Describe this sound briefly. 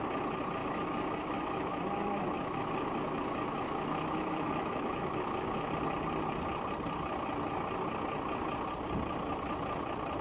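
Engine of a truck-mounted crane (boom truck) running steadily.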